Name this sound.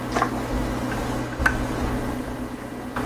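Allen key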